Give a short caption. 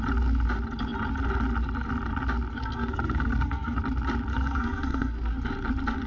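Motorcycle cruising at highway speed: a steady engine drone under a constant rush of wind and road noise.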